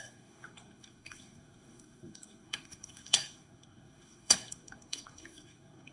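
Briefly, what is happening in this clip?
Dishes and metal cutlery clinking and tapping in scattered, irregular strokes during kitchen food preparation.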